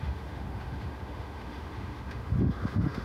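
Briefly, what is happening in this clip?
A Hyundai sedan driving down the car carrier's steel loading ramps.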